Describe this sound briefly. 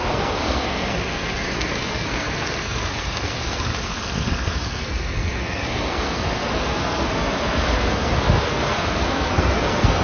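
Waterfall and the creek below it rushing steadily, an even wash of water noise.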